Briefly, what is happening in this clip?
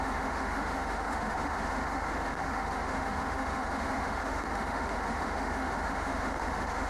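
Tractor engine idling steadily, an even, fast low pulse that does not change.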